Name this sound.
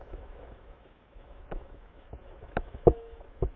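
fishing reel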